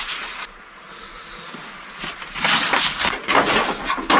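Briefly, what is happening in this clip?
Fabric and gear rustling and scraping as things are handled.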